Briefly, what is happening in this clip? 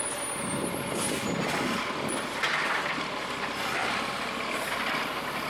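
Diesel engine of a Sterling Condor garbage truck with a Heil Formula 7000 automated side-loader body, revving up and back down as the hydraulic arm lifts and dumps a recycling cart. Sharp clanks come as the cart is shaken out and set back down, and short air-brake hisses follow.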